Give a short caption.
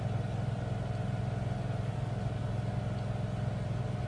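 Heavy diesel truck engines running steadily under load with a deep, even drone that holds the same pitch throughout.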